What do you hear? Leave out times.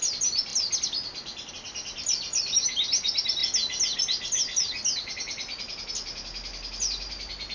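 Small birds chirping in a fast, high-pitched twitter: a continuous stream of quick falling chirps, with short lulls.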